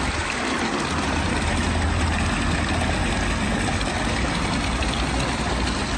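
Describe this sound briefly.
Water pouring from a return pipe into a koi pond tub, a steady splashing rush.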